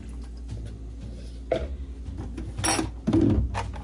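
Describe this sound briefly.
Water poured from a plastic container into a blender jar packed with dried red chilies and spices, a light steady pouring.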